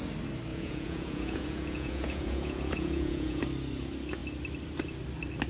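Motorcycle engine running steadily at low speed, with a regular sharp click about every 0.7 seconds.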